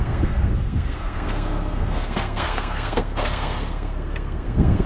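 Wind buffeting the microphone as a steady low rumble, with several short clinks and rattles of tow chain being handled at the wrecker's underlift between about one and a half and three and a half seconds in.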